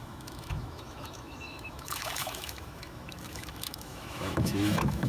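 Water splashing as a hooked bass thrashes at the surface beside the boat, with a louder burst of splashing near the end.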